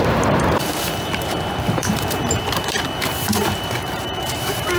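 A steady rushing noise cuts off under a second in. Scattered light clicks and knocks follow: plastic bottles and shoreline debris handled on rock as they are gathered into a plastic bag.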